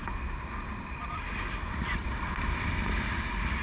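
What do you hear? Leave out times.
Wind rushing over an action camera's microphone during a tandem paraglider flight.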